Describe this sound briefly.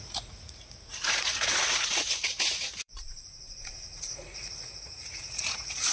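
Dry fallen leaves rustling and crunching as hands and feet move through the leaf litter while mushrooms are picked from the forest floor, with a few louder bursts of rustling.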